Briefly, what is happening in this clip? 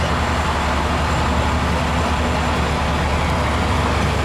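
Shantui DH17 bulldozer's diesel engine running steadily under load as the blade pushes a heap of soil.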